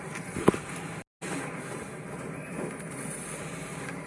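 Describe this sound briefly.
Steady building-site background hiss.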